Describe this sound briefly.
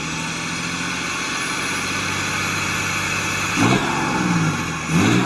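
BMW E91 330d's 3.0-litre straight-six diesel, with the DPF deleted and the standard rear back box still fitted, heard at the twin tailpipes.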